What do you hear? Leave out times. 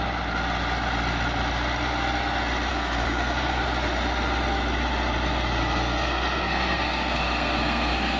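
Farm tractor's diesel engine running steadily under load as it pulls a ridging implement through tilled soil.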